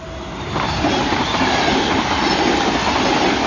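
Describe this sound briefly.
NS double-deck electric passenger train approaching and running past a level crossing.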